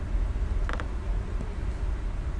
Sound effects > Other
Plastic Squeak Rubbing
This was made using the zoom H6 recorder. I have a leather office chair at work, as well as a large plastic speaker that sits by my desk. When I accidentally turned my chair and the edge rubbed against the plastic, it created a pleasant squeaking, rubbing sound. This is that sound.